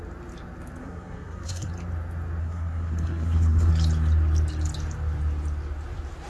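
Coconut milk poured from a plastic tub into a foil pan of seasoned fish and vegetables: a low, steady pour that swells to its loudest about three and a half seconds in, then eases off. A sharp knock right at the end.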